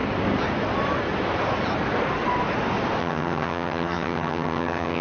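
Loud, steady busy-street din of road traffic with a crowd's voices mixed in.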